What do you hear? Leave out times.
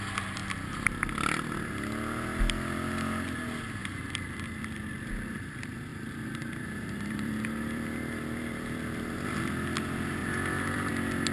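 ATV engine running while riding a dirt track. Its pitch rises and falls several times as the throttle opens and eases off, with occasional sharp knocks.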